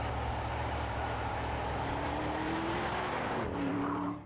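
Audi SQ8's 4.0-litre twin-turbo V8 pulling under acceleration over a steady low rumble. Its note rises in pitch, drops about three and a half seconds in, then holds steady before the sound cuts off abruptly near the end.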